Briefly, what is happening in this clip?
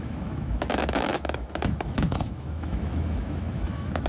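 Aerial fireworks display: a rapid, continuous string of booms and bangs.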